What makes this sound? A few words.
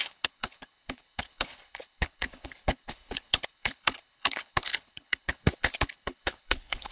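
machete chopping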